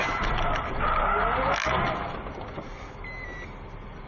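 Car running on the road, a steady low rumble, with voices over it. There is a single sharp knock a little under two seconds in.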